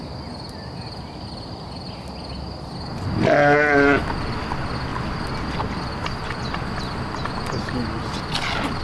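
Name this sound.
sheep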